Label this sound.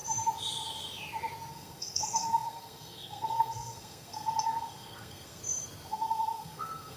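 bird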